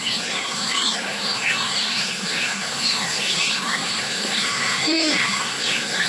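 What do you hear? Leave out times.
Outdoor ambience of many birds chirping and calling, over a steady high-pitched whine.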